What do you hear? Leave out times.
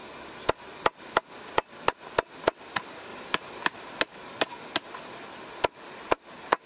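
Large broad-bladed knife chopping grilled whole pig on a chopping block.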